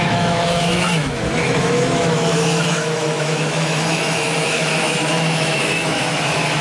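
Two-stroke racing kart engines running hard as karts lap the circuit, a steady high buzzing note. One engine's pitch drops and climbs again about a second in.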